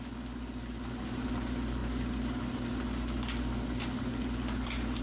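Sweet and sour chicken sauce simmering in a frying pan on low heat: a soft bubbling haze over a steady low hum, with a few faint sharp clicks.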